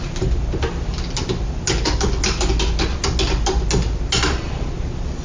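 Irregular clicks of typing on a computer keyboard, sparse at first, then a quicker run of keystrokes about two seconds in.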